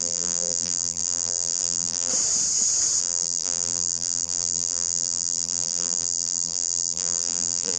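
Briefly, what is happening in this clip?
A steady, high-pitched chorus of insects. Faint scattered clicks of small metal parts being handled are mixed in.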